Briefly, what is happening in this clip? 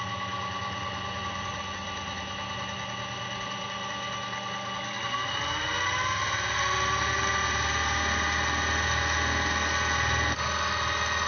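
Harbor Freight mini milling machine running, a steady motor whine as its quarter-inch carbide end mill cuts a flat spot on a pen under hand feed.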